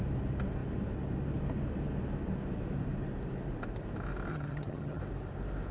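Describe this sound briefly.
Vehicle engine drone and road noise from inside a car crawling through blizzard traffic, its low pitch stepping up and down.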